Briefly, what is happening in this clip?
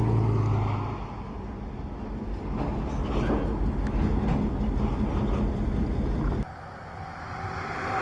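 Diesel-electric locomotives, an EMD FP7 and a GP38, running as they move a train of log cars.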